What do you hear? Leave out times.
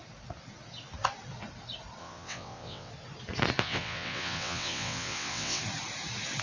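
Small birds chirping now and then in the background.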